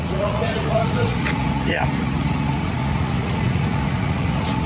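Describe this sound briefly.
A car engine idling steadily, a low hum that shifts slightly in pitch.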